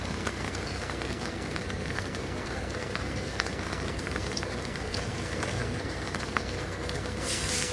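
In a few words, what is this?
ambient noise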